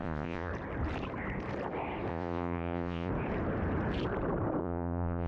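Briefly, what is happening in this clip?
Breaking surf and churning whitewater splashing over a camera at water level as a surfer paddles out through a set. A loud, steady rushing runs throughout, with many sharp splashes.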